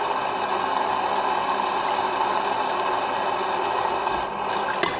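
A steady mechanical hum with one sharp click about five seconds in.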